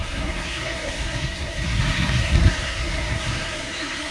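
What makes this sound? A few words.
drone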